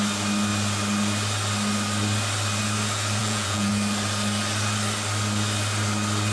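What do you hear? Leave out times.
Festool random-orbit sander with a dust-extraction hose attached, running steadily on its slowest speed with 120-grit paper as it sands old varnish off a wooden cabinet's veneer: a constant motor hum under a steady hiss.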